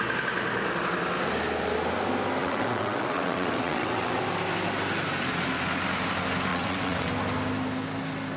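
Diesel fire engine driving past close by, its engine note rising as it pulls through and easing off near the end.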